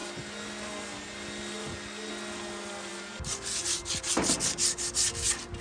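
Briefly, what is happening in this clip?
Electric orbital sander running against a painted wooden bed post with a steady hum.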